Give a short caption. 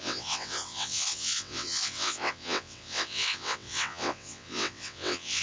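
Close-miked eating sounds played in reverse: a hand mixing and grabbing fried rice and noodles, with crunchy chewing. They come as a rapid, irregular run of short crisp crackles and smacks.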